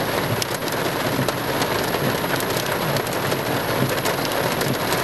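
Small pea-sized hail coming down steadily with rain: a dense hiss of falling precipitation dotted with scattered sharp ticks of hailstones striking.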